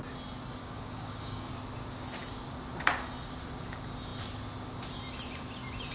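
Outdoor woodland ambience: insects buzzing steadily over a low hum, with a person's footsteps and one sharp tap about three seconds in.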